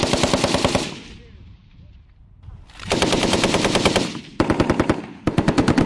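M240 7.62 mm belt-fed machine gun firing four bursts of rapid automatic fire, each about a second long, with a gap of about two seconds after the first burst and short pauses between the others.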